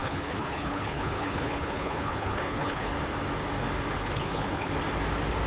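Vac-Con vacuum truck running steadily, its engine and vacuum system giving an even hum with a constant tone over a low rumble.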